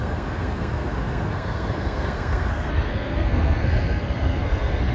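Steady roar of the American Falls at Niagara: a heavy mass of water pouring over the brink and crashing into the gorge, a continuous deep rushing noise that grows a little louder about three seconds in.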